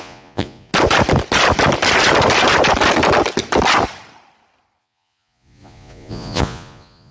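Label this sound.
firecracker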